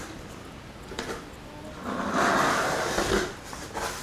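Cardboard shipping box being handled as its flaps are pushed open: a scraping rustle about halfway through that ends in a sharp knock, with a few lighter taps.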